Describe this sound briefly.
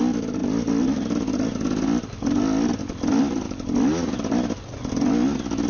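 KTM EXC 250 two-stroke enduro engine revving under load up a rocky climb, its pitch rising and falling with the throttle, with the bike clattering over loose stones.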